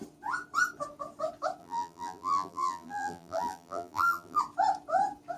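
Catahoula Leopard Dog puppies yipping and squealing in play, a rapid string of short high calls, about four a second, that stops about a second before the end.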